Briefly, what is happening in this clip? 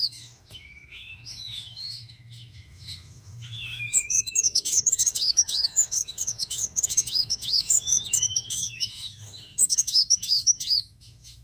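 Male Van Hasselt's sunbird (kolibri wulung) singing.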